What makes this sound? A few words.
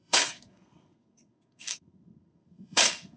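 air pistol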